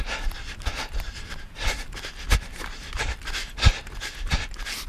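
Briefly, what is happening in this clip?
A person running on foot.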